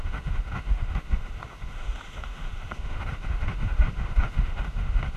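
Wind buffeting and rubbing noise on an action camera strapped to a small dog's harness as the dog moves: a continuous low rumble broken by frequent small knocks.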